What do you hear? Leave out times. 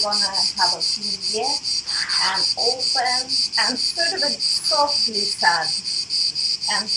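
Insects chirring outdoors: a steady, high-pitched, rapidly pulsing drone throughout. Faint, broken voice-like sounds come and go beneath it.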